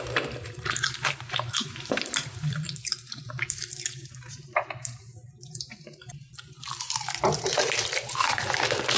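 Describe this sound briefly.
Close-miked crunching and chewing of crispy Korean fried chicken.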